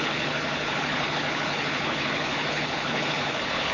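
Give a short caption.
Wood-Mizer LT40 Wide portable bandsaw mill running steadily, engine and band blade going.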